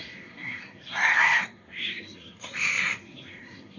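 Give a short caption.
House crows cawing while competing over food.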